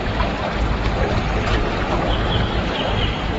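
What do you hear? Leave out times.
Low steady noise of shallow river water flowing, with faint rustling close by.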